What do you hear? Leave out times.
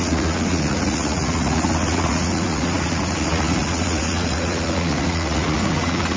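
Navy H-60 Seahawk helicopter running on the ground, its twin turboshaft engines whining and main rotor beating steadily.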